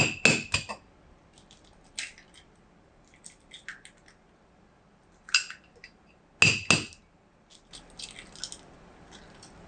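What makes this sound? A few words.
ocean waves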